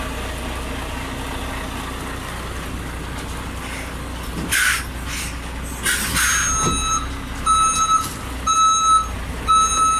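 A truck's diesel engine runs steadily while the truck reverses. Two short hisses come about halfway through, and then its reversing alarm starts beeping, about once a second.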